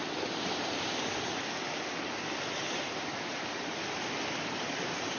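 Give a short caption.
Mountain river rushing: a steady, even noise of flowing water.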